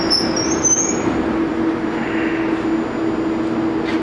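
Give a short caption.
A new MBTA 1900 series Red Line subway train pulling into the station. It starts with a steady motor whine.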